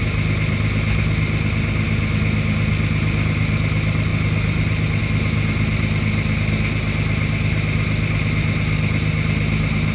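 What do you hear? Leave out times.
Truck engine idling steadily, a low even hum that runs the knuckle-boom crane's hydraulics while the crane holds the pickup bed.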